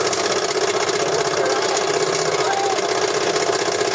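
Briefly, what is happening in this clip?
A steel roller coaster's lift chain hauling the train up the lift hill: a loud, continuous mechanical rattle that holds steady throughout, with faint riders' voices over it now and then.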